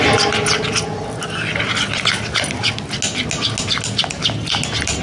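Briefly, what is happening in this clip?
Metal spoon stirring a thick gram-flour paste in a glass bowl: irregular wet clicks and scrapes against the glass, coming in short spells.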